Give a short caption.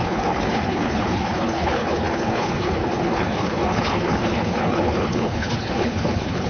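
Sassi–Superga rack tramway car running along the track, heard from inside the driver's cab: a steady rumble with a faint whine.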